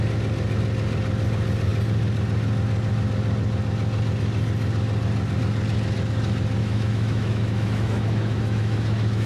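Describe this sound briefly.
Norfolk Southern GE diesel locomotives passing close, engines running loud and steady with a deep hum.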